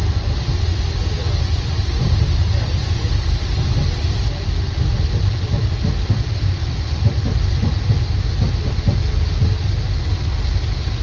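Steady low rumble of a VIA Rail passenger train running along the track, heard from on board.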